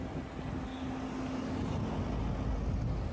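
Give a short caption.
Street traffic: cars driving past close by, engines and tyres running on the road.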